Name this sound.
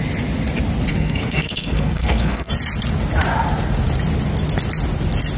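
carabiners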